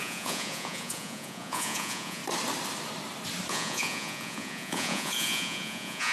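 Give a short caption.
Tennis rally on an indoor hard court.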